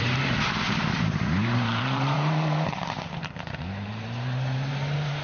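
Rally car's engine pulling hard through the gears. The note climbs, drops at a shift about one and a half seconds in, climbs again and cuts off around three seconds with a few sharp cracks, then climbs once more.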